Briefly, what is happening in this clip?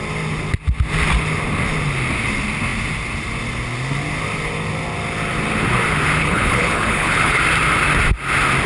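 Jet ski engine running under way, its pitch rising and falling with the throttle, over a rush of water and wind on the onboard microphone.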